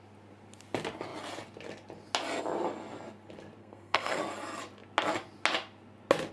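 Kitchen knife scraping chopped cooked broccoli across a cutting board into a plastic mixing bowl, with a series of sharp knocks and clinks of the knife and a spoon against the board and bowl.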